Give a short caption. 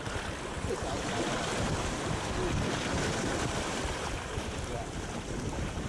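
Choppy sea waves washing and splashing, with wind rumbling on the microphone.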